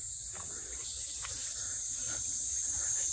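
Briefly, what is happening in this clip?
Steady, high-pitched chorus of summer insects, unbroken throughout.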